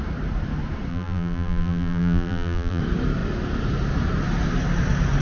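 Steady low rumble of a running vehicle, with a faint low hum throughout.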